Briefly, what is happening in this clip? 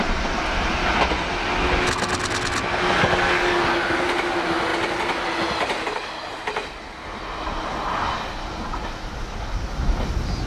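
Shinano Railway 115-series electric train approaching and passing.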